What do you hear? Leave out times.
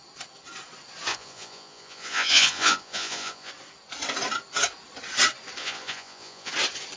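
Steel mason's trowel scraping mortar and tapping on hollow clay bricks while laying a brick column. The strokes are short and irregular: scrapes and clinks, with a few longer scrapes among them.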